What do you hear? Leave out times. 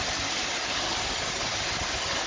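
iRobot Roomba 780 robot vacuum running: a steady whir of its vacuum motor and brushes with a faint high whine as it drives along the wall.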